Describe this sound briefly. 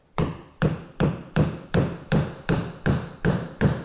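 Mallet striking a mortise chisel, chopping a mortise through a piece of wood. There are two spaced blows.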